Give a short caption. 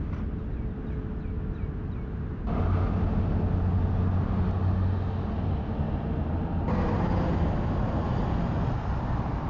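Road traffic noise: cars and buses running on a multi-lane street, with a steady low rumble.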